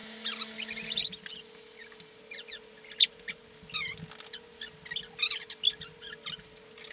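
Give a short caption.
A dog whining in short, high-pitched squeaks and falling whimpers, over a faint steady hum.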